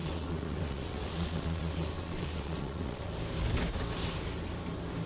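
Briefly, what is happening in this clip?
21 ft Cobia center-console boat running under way on its outboard engine, a steady drone over the rush of the hull through the water and wind on the microphone.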